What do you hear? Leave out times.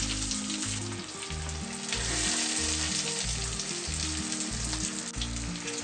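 Hairtail fillets coated in dried yuba deep-frying in 180°C oil in a steel wok.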